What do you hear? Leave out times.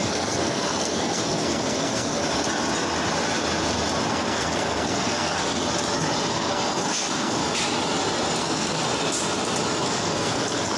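Gas blowtorch fed from a cylinder, burning with a steady rushing hiss as its flame singes a plucked chicken.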